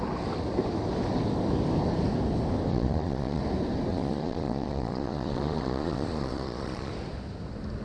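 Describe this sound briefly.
Shallow surf rushing and foaming up the beach, with wind buffeting the microphone.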